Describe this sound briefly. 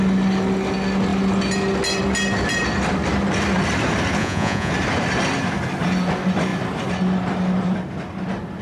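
Narrow-gauge electric tram running past, with a steady low hum and its wheels clicking over the rail joints.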